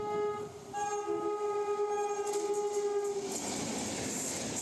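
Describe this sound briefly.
Indian Railways express train at top speed: the locomotive sounds two long horn blasts.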